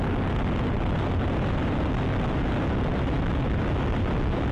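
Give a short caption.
Loud, constant wind rushing over the microphone of a camera on a moving motorcycle, with the motorcycle's engine droning steadily underneath.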